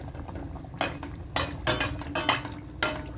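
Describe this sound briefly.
Batter-coated bread pakora deep-frying in hot oil in a steel pot with a steady sizzle.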